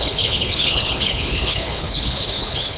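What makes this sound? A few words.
chirping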